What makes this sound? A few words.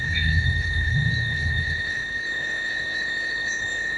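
insects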